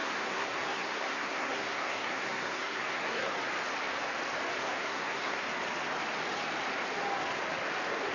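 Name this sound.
audience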